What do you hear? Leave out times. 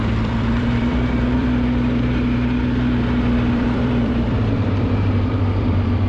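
2005 Polaris Sportsman MV7 military ATV engine running under way, its pitch dropping and climbing again several times as the throttle is eased and reopened.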